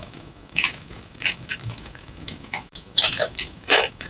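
A small knife cutting into a bar of dry, crumbly soap: a run of short, crisp crackles as small cubes snap off and fall. The crackles come thicker and louder about three seconds in.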